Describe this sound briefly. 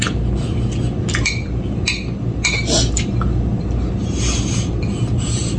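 Metal spoon and fork clinking and scraping against a ceramic soup bowl and dinner plate while eating, in scattered sharp clicks, with a couple of soft hissy swishes between them.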